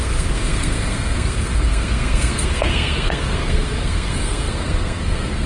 中山區桓安里, Taipei City - Walking across the different streets
Walking across the different streets, Traffic Sound, Walking towards the Park
Please turn up the volume a little
Binaural recordings, Sony PCM D100 + Soundman OKM II